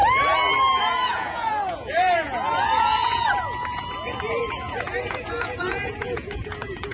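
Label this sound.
baseball bat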